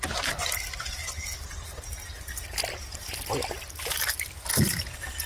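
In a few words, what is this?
fish landing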